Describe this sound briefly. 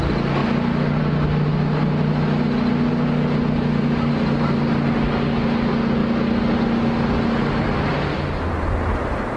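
A jet boat's engine drones steadily over the rush of fast river water.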